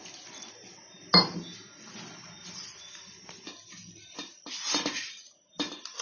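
Hands mixing wheat flour and water into dough in a stainless steel bowl: irregular scraping and rustling, with fingers knocking and clinking against the metal bowl, the loudest knock about one and a half seconds in.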